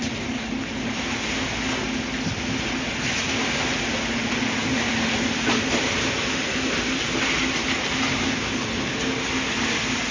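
Fishing boat's engine running steadily: a constant drone with a steady low hum.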